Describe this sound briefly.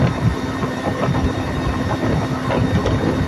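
Small four-stroke Phatmoto engine on a motorized bicycle running steadily at cruising speed, a constant hum under a heavy rush of wind and road noise.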